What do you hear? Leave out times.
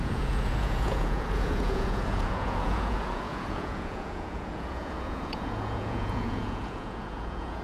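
Road traffic passing close by, heard from a moving bicycle, over a heavy low rumble of wind on the microphone.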